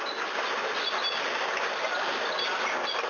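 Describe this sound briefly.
Automatic ink paste filling machine running: a steady mechanical clatter of many small clicks and knocks over a constant machine noise.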